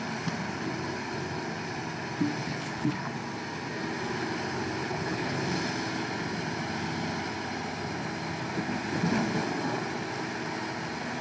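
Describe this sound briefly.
Heavy diesel machinery running steadily: a horizontal wood grinder and a Volvo tracked excavator with a log grapple working together.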